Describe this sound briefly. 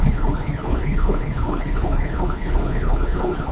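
Stepper motors of a Prusa i3 RepRap 3D printer whining as they drive the print head and bed back and forth in short strokes.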